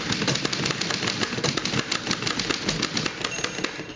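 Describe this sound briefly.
Office typewriter being typed on rapidly.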